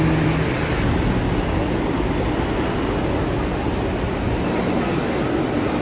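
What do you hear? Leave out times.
Steady road traffic noise.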